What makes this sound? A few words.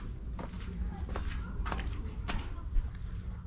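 footsteps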